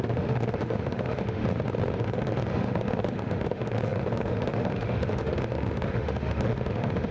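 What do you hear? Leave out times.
Fireworks display at full barrage: many shells bursting together in a dense, continuous crackle over a deep rumble.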